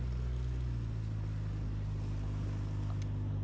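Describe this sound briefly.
Mikatsu 15 hp outboard motor running steadily under way on a boat.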